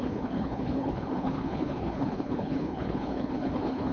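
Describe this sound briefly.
Police cruiser's siren sounding a fast, repeating rising-and-falling yelp, heard from inside the car over steady engine and road noise.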